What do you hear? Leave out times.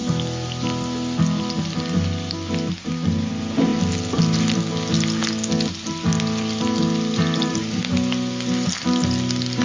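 Chopped garlic hitting hot oil and butter in a nonstick wok and sizzling.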